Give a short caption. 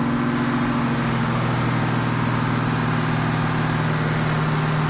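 Mopar 440 big-block V8 running at a steady fast idle during the break-in of its new flat-tappet camshaft.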